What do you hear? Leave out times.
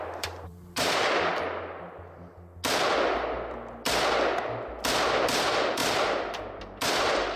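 Gunshots from a handgun and a black semi-automatic rifle: about a dozen single shots, each with a long echoing tail.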